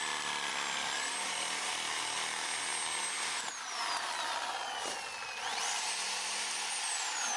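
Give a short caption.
Corded Bosch reciprocating saw with a pruning blade cutting through arborvitae trunks: the motor runs with a steady high whine.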